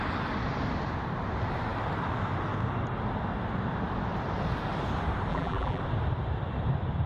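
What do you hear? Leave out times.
GEnx-powered Boeing 787 Dreamliner jet engines running at high thrust as the aircraft departs.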